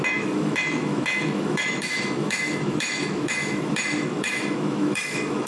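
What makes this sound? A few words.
hammer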